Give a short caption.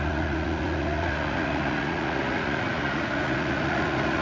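Diesel engine of a small CAT crawler excavator running steadily as it digs and swings, its note changing a couple of times as the work load comes and goes.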